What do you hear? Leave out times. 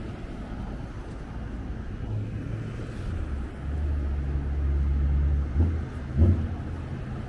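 Street traffic.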